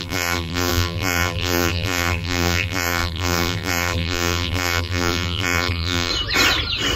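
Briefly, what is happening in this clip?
Kundalini breath of fire.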